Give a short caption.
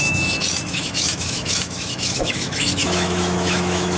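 Steel sickle blade, forged from a car leaf spring, being honed on a wet sharpening stone.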